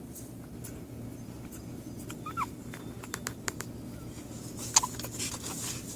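Newborn American pit bull terrier puppies squeaking while they nurse: two short, thin squeaks that slide in pitch, one about two seconds in and one a couple of seconds later, with faint clicks among them over a steady low hum.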